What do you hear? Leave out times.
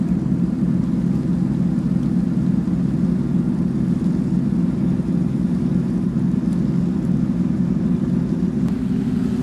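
A ferry's engine drones steadily under way, with wind on the microphone.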